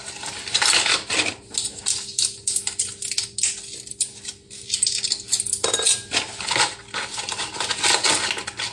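Quick, irregular light clicks and taps from hands handling a small cardboard medicine box and small items at a kitchen counter, over a faint steady hum.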